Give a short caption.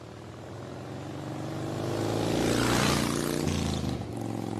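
A vehicle engine passing by.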